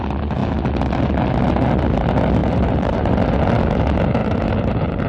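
Rocket engine roar: a loud, steady rumble with crackle. It dips briefly at the start, builds back within about a second and holds, then begins to fade near the end.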